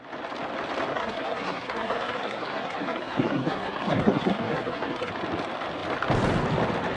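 A thunderstorm: heavy rain pouring steadily, setting in abruptly just after the start, with thunder rumbling twice, about three and a half seconds in and again about six seconds in.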